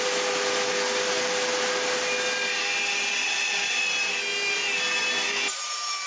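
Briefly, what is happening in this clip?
Bosch plunge router with a 14-degree dovetail bit running steadily at speed while cutting a groove in MDF, a constant motor whine over the cutting noise.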